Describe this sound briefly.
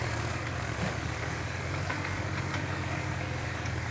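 Diesel engines of a backhoe loader and a farm tractor running steadily with a deep low rumble, under load as the tractor hauls its loaded trolley out of mud.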